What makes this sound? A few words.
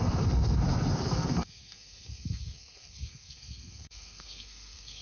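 wind noise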